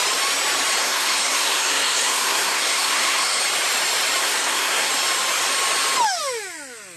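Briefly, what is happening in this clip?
Air-powered die grinder with a small wire wheel spinning up to a steady high whine over heavy air hiss, scrubbing the rusted head of a seized truck bed bolt.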